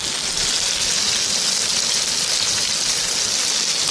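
Pigs in blankets (bacon-wrapped sausages) sizzling steadily in a frying pan, with a fine crackle in the hiss.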